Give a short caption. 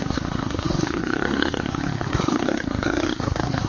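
A 110cc pit bike's engine revving up and backing off over and over.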